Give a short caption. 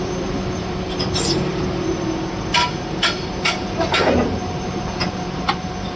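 Injection molding machine running with a steady hum as its 16-cavity bottle-cap mold opens.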